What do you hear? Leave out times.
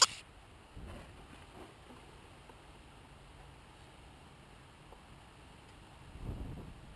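Wind buffeting the camera microphone in irregular low gusts, several of them over the stretch.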